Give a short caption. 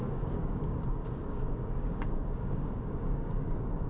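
Steady road and engine noise inside the cabin of a 2021 Subaru Forester with a naturally aspirated 2.5-litre engine, driving on pavement.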